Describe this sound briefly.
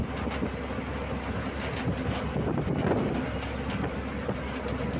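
A state-transport bus running at speed, heard from inside: steady engine, road and wind noise with frequent sharp knocks and rattles.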